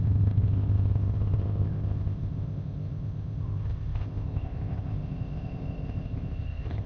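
Harley-Davidson touring motorcycle's V-twin engine accelerating away from a stop, its pitch rising for about four seconds, then dropping at a gear change and running steadily.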